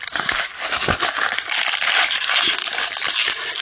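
A trading-card pack wrapper crinkling and tearing as it is pulled open by hand: irregular crackles, with one sharp click about a second in.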